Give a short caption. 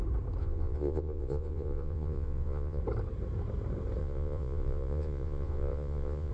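Steady low wind rumble on the microphone during a bicycle ride, with road traffic going by.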